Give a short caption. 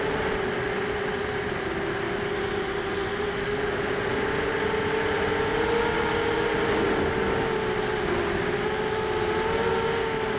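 Hexacopter's electric motors and propellers whining, heard from its onboard camera.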